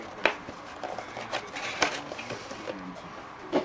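Small sharp clicks and taps with light rustling in between, three of them louder than the rest, like objects being handled on a desk.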